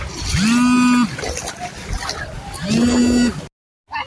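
Two drawn-out calls from a voice, each under a second and held on one steady pitch, about two seconds apart, over a faint background hiss; the sound cuts off suddenly just before the end.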